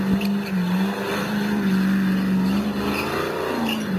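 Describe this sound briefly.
LS1/LS6 V8-swapped Datsun 280Z doing donuts: the V8 is held high in the revs, its pitch wavering as the throttle is worked.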